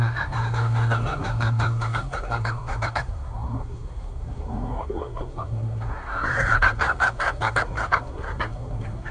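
Easter Egger hen clucking in two runs of quick, short notes, one over the first few seconds and another about six to eight seconds in, as she sits in the nest box waiting to lay.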